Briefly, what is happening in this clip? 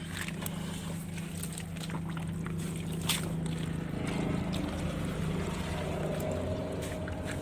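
Water sloshing and churning in a shallow muddy canal over a steady low motor hum.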